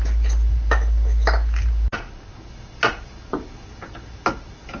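Scattered clicks and light knocks from hands working on a Subaru boxer engine: unplugging the ignition coil connector, then handling a compression tester's gauge and hose. A steady low hum runs under the first two seconds and stops abruptly, with the loudest knock about three seconds in.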